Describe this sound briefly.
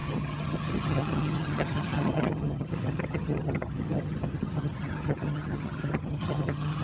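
KTM Duke 200's single-cylinder engine running while the bike is ridden along, with wind rushing over the microphone, stronger in two spells.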